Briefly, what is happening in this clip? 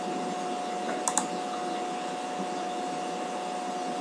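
Computer mouse clicking as sketch line points are placed.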